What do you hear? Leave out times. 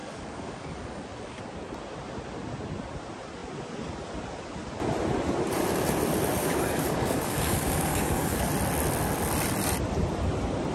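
Ocean surf and wind.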